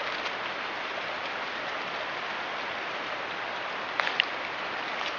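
A canyon stream running, heard as a faint, steady rushing hiss. A few short sharp clicks come about four seconds in.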